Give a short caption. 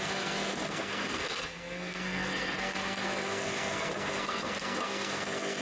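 Electric centrifugal juicer switched on and running at its low speed, shredding purple carrots as they are pushed down the feed chute.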